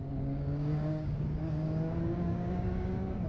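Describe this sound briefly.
Motorcycle engine accelerating up through the gears: its pitch climbs steadily, drops sharply at three upshifts and climbs again, with no break in the sound at the shifts, typical of quickshifter upshifts without the clutch. Wind and road rumble run underneath.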